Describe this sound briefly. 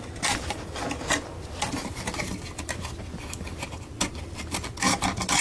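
Steel pig-faced bascinet being handled on the wearer's head: faint scrapes and a few sharp metal clicks.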